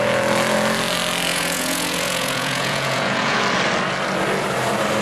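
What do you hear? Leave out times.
Engines of several stock pickup race trucks running hard around an oval track. The pitch rises and falls as the trucks lap and pass.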